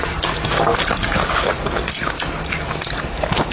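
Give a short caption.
Close-miked eating: a person biting and chewing skin and meat off a goat leg bone, with frequent, irregular wet smacking clicks.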